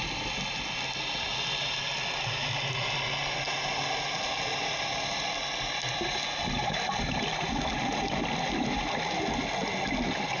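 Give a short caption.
Underwater sound of a scuba diver's breathing through a regulator.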